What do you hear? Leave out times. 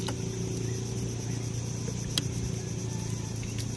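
A few faint clicks and taps as a lure's hook is worked by hand out of a grouper's mouth, over a steady low background hum.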